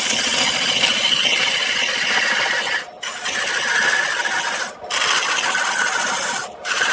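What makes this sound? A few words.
wood lathe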